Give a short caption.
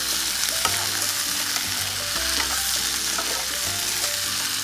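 Canned mackerel, onions and tomatoes sizzling in oil in a frying pan, stirred with a wooden spatula that gives scattered sharp knocks and scrapes against the pan.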